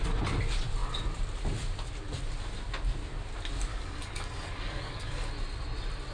elevator Reina Victoria, Valparaíso, Chile - elevator ride, station ambience
Reina Victoria, one of the many elevator in Valparaiso, elevator ride downwards, station ambience
(Sony PCM D50, OKM2)
24 November 2015, 18:45